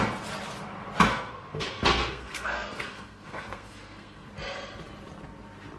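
Several sharp knocks and clatters in a kitchen, the loudest about a second in, over a faint steady low hum.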